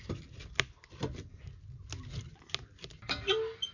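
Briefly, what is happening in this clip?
Split firewood logs knocked and clunked into the open firebox of a rusty steel wood stove, many sharp knocks of wood against wood and metal over a low rumble.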